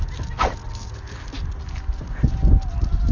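Dogs playing: one short dog yelp or bark about half a second in, over low rumbling and thumps on the phone microphone that are loudest near the end.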